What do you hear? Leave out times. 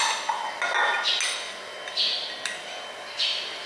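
Metal spoon clinking and scraping against porcelain bowls and a plate: an irregular run of sharp clinks, each with a short ring.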